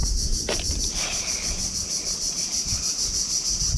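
A steady, high-pitched drone of insects with a fast, even pulse, over a low rumble, with a couple of light clicks about half a second in.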